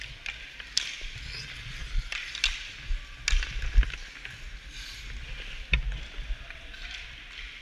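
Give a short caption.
Hockey skate blades scraping and carving the ice in uneven strokes, with sharp clicks of sticks and puck, over a low rumble of wind and motion on the moving camera's microphone.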